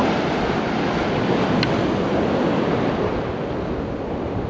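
Ocean surf washing steadily, with wind buffeting the microphone; a single sharp click about two seconds in.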